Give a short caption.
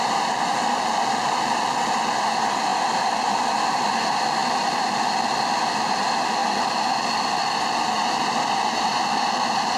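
Dassault Mirage 2000D's SNECMA M53 jet engine running steadily at ground idle: a loud, even rush with a high whine held on one pitch.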